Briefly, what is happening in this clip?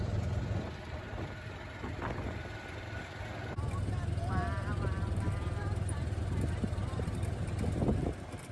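Wind buffeting the phone's microphone over the road noise of an open golf cart in motion.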